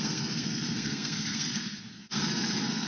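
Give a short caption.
A rapid mechanical rattle amid street noise, heard from inside a car.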